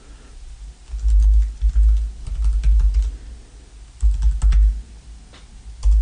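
Computer keyboard typing in two short runs of key presses, with a single key press near the end.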